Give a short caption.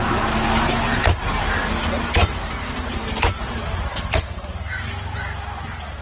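Heavy cleaver chopping tuna on a wooden stump block.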